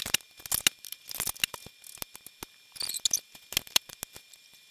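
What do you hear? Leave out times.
Plastic LEGO bricks being handled and pressed together: faint scattered clicks and small scrapes.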